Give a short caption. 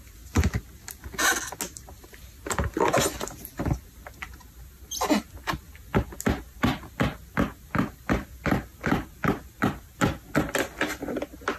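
Gloved fingers tapping and handling a cardboard retail box with a clear plastic window, in crisp clicks.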